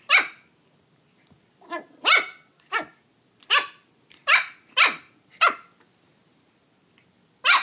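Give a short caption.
Shih tzu puppy barking at a mini pumpkin: about thirty short, sharp yaps, mostly in quick runs of two or three.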